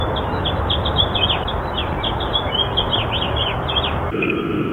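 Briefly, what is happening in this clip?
House wren singing.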